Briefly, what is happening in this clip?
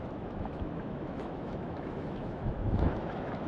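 Solo canoe paddled on calm water.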